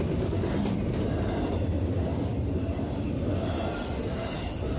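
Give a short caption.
Double-stack intermodal container train's well cars rolling past: a steady rumble of steel wheels on the rail, with scattered sharp clicks and rattles.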